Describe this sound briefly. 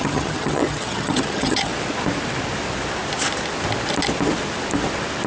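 Pen writing on paper: faint, scattered short scratches and taps as strokes are drawn, with small gaps between them.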